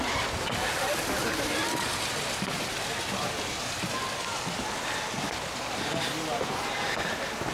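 Footsteps knocking now and then on a wooden boardwalk and stairs, over a steady hiss, with faint voices of other people in the distance.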